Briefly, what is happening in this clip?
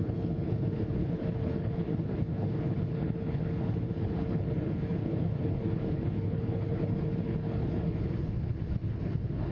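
Cabin noise of a Boeing 777-200ER on final approach, heard inside the cabin at a window beside its GE90 engine: a steady low rumble of engines and airflow.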